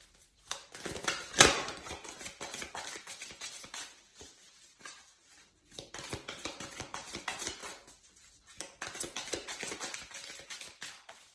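A deck of tarot cards being shuffled by hand: a long run of quick soft clicks and riffles, with one sharper snap about one and a half seconds in and a low thump near the end.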